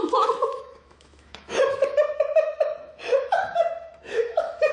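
A woman laughing in short, high-pitched bursts, breaking off briefly about a second in and then going on in quick repeated peals.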